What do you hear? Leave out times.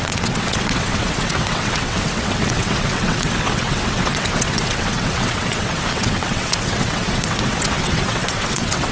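Steady rain falling and a fireplace crackling, an even hiss with scattered sharp pops.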